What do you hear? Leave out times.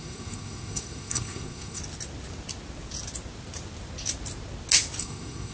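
Scissors snipping a plastic drinking straw into thin strips: a few faint snips.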